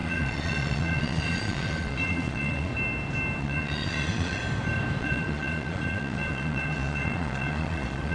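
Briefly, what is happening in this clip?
BNSF intermodal freight train rolling past: a steady rumble of wheels on rail, with thin, steady high tones held over it and a few brief clatters.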